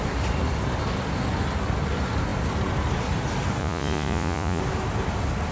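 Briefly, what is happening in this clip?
Handheld butane blowtorch roaring steadily as it sears skewered wagyu beef cubes on a grill.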